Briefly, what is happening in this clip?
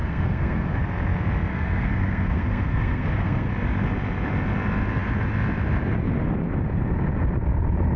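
Motorcycle engine running steadily while riding, its note rising and falling a little, over a low rumble of road and wind noise.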